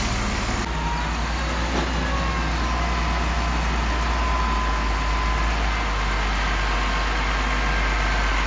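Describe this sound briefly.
Heavy diesel dump truck engines running.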